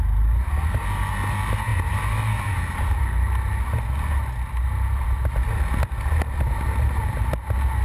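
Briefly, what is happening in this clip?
Honda Rancher ATV's single-cylinder four-stroke engine running under load through mud and water, rising and falling with the throttle.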